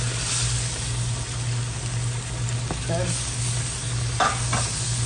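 Pan gravy sizzling in a hot skillet as freshly added water cooks into the roux, with a spatula stirring through it. Two sharp clicks from the spatula hitting the pan about four seconds in.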